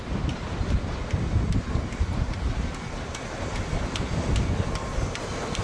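Narrow-gauge steam locomotive running towards the listener with a short train of wagons, drawing slightly louder, with scattered sharp clicks from the wheels and track. A low rumble of wind buffets the microphone underneath.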